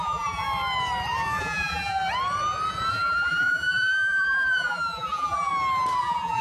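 Several police vehicle sirens sounding a slow wail together, each rising and falling in pitch over a few seconds and out of step with one another, over a low background rumble.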